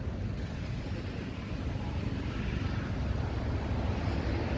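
Wind buffeting the microphone: a steady, flickering low rumble with no clear engine note.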